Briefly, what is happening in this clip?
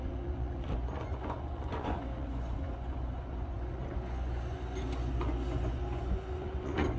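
Heavy diesel earthmoving machinery running steadily, with scattered sharp knocks and clanks.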